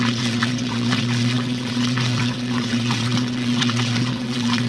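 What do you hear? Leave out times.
A 1962 RCA Whirlpool LJA70 washing machine with water pouring and splashing inside it over a steady low hum, unchanging throughout.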